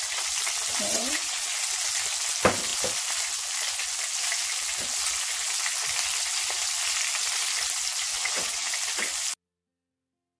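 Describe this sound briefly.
Battered chicken pieces deep-frying in hot oil in a wire fryer basket.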